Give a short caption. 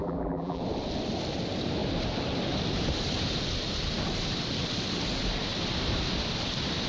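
Whitewater rapids rushing loudly around a kayak, a steady roar of churning water close to the camera.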